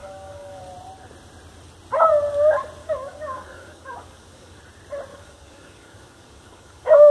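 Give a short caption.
Hunting dog baying on the trail of a paca: several drawn-out, even-pitched bays.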